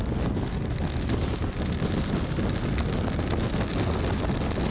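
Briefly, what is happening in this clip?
Heavy wind rush on the microphone of a Kawasaki 1400 Concours motorcycle riding at steady road speed, with a low steady drone underneath.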